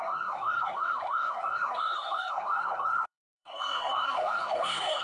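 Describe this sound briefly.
Two emergency-vehicle sirens sounding at once.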